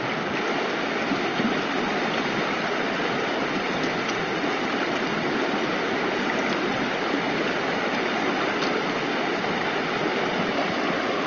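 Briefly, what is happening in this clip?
A creek flowing steadily over rocks.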